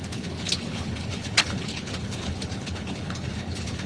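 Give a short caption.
Car tyres rolling over a gravel road strewn with pebbles: a steady low rumble under a continuous crunching hiss, with scattered sharp clicks from stones.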